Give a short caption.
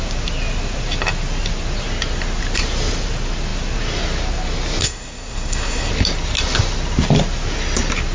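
A few faint, scattered metal clicks and ticks as a steel snap ring is worked over the shaft of a T-90 transmission main gear to seat above the rear bearing.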